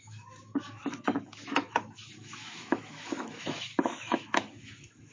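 Irregular clicks and knocks, with some rustling, as speaker cables are handled and their connectors plugged into the speaker cabinets.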